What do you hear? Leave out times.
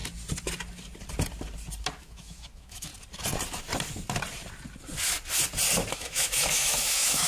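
A cardboard model-car box being opened by hand. Scattered clicks and taps come from the box and packaging.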